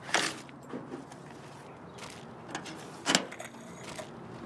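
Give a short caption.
A metal mailbox being opened and a newspaper pulled out.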